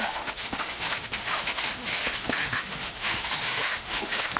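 Close-range scuffle of several people grappling: clothing rustling and feet shuffling, with many irregular short knocks and bumps.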